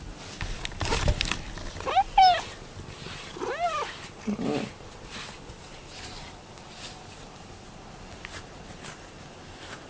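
A cat meows three times in quick succession, each call rising then falling in pitch, the third one lower. A short rustling noise comes just before the first meow.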